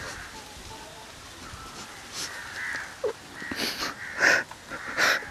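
A man crying quietly, with three sobbing breaths in the second half.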